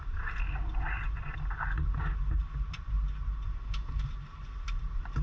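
Car driving slowly, heard from inside the cabin: a steady low rumble of engine and tyres, with a few sharp knocks, the loudest about two seconds in.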